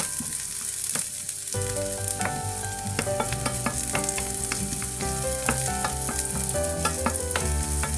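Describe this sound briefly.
Sliced onions sizzling as they fry in a pan, with a steady hiss, stirred and scraped with a wooden spatula that clicks against the pan now and then.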